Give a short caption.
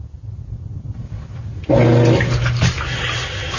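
Whirlpool WTW4816 top-load washer in its wash phase.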